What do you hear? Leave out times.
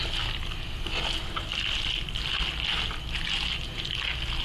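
Spoon stirring a moist shredded-chicken pie filling in a metal pot: a continuous wet squelching and churning with scattered scrapes and light knocks of the spoon against the metal.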